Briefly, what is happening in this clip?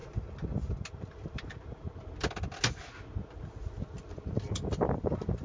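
Semi-truck cab interior: the diesel engine's low rumble as the tractor rolls slowly, with scattered sharp knocks and rattles.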